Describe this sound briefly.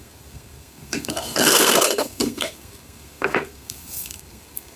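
Small plastic bottle being opened and handled.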